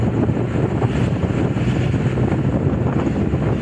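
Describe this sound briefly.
Steady running noise of a moving vehicle heard from inside: low engine hum and road noise, with wind rumbling on the microphone.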